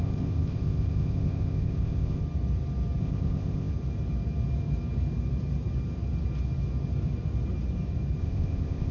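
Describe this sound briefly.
Cabin noise aboard an Embraer 190 rolling out after landing: a steady low rumble with a thin, even whine from its GE CF34-10E turbofan engines, heard from inside the cabin.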